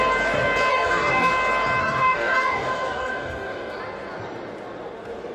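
Gym horn sounding one long, steady, buzzing tone for about three and a half seconds before fading out. A basketball bounces on the hardwood court and voices carry around the gym.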